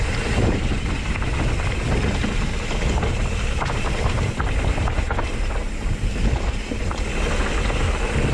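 Wind rushing over the microphone and mountain-bike tyres rolling fast on a dirt trail, with scattered clicks and rattles from the bike over bumps.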